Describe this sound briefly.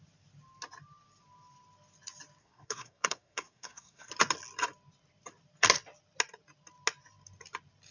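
Irregular small metallic clicks and taps, with a few short scraping rubs, as copper wire is handled and a screwdriver works the brass terminal screws of a switch-and-socket wiring board.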